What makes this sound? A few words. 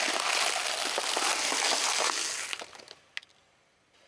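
car tyre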